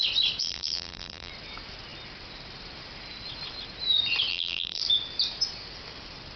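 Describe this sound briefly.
A songbird singing at night.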